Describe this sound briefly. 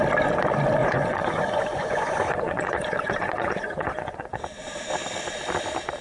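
Scuba diver breathing through a regulator underwater: a short hiss on each inhale.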